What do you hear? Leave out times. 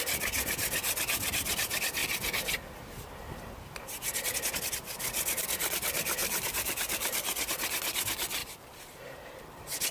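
Elder hand-drill spindle spun between the palms, its tip grinding into a clematis baseboard with a dry rasping friction. Long runs of spinning are broken by short pauses as the hands go back up the spindle.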